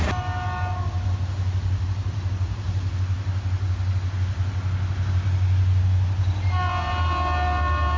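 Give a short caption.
Diesel locomotive air horns.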